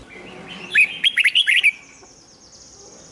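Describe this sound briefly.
Red-whiskered bulbul singing.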